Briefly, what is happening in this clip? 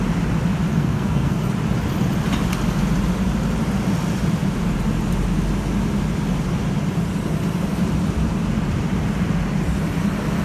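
Diesel engine of a Soilmec SR-45 crawler drilling rig running steadily as the rig travels slowly on its tracks.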